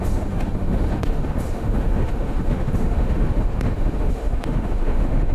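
Heavy wind noise buffeting the microphone of a motorcycle riding at highway speed, over a steady low rumble of engine and road, with a few sharp ticks.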